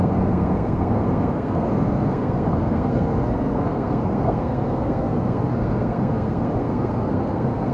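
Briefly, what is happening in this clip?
Scania R470 truck's straight-six diesel engine pulling steadily uphill, heard inside the cab with tyre and road noise.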